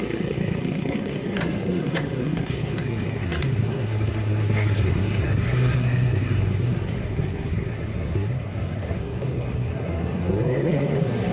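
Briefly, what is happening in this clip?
A motor vehicle engine running steadily close by.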